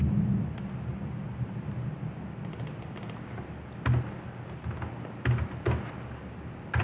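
Computer keyboard keystrokes as a command is typed: a few separate key presses in the middle, then a quicker run near the end, over a low steady hum.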